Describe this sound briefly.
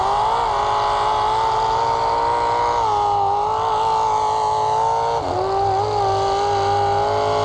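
Lifted off-road truck's engine under hard throttle crossing snow.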